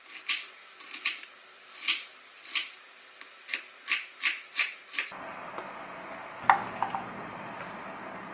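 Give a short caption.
Chef's knife slicing an onion on a wooden cutting board.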